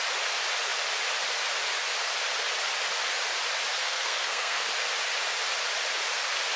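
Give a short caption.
Waterfall: a steady, even rush of falling water, mostly high hiss with almost no low rumble.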